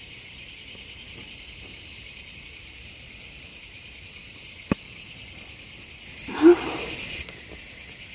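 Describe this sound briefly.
Night insect chorus: crickets chirring steadily.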